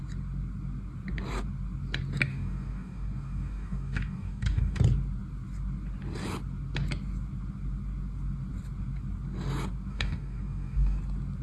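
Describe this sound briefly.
Pump of a stainless steel foaming soap dispenser pressed by hand several times, each stroke giving a short, soft hiss of foam, with faint clicks in between.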